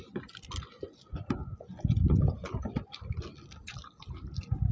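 Close-up eating sounds of rice and chicken curry eaten by hand: wet chewing and smacking with many short sticky clicks. About two seconds in there is a louder low rumble lasting about half a second.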